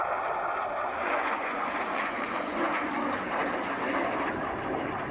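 An F-16 fighter jet flying past, its single jet engine making a loud, steady rushing noise.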